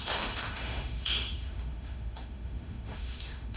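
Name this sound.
chewing gum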